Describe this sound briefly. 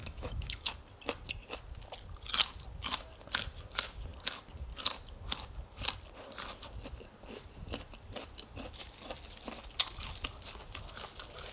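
A person chewing and crunching mouthfuls of spicy noodle salad and crisp raw lettuce close to the microphone.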